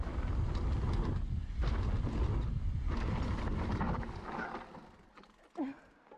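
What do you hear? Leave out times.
Mountain bike descending a rough dirt trail: wind rumbling on the camera's microphone, with tyres on dirt and the bike's frame and parts rattling and knocking over bumps.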